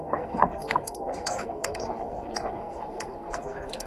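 Indistinct murmur of a gathered crowd, with scattered sharp clicks and taps, two louder ones near the start.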